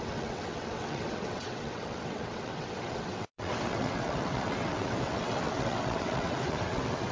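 Small waterfall cascading over rocks into a pool: a steady rush of falling water. It breaks off for an instant a little before halfway, then resumes slightly louder.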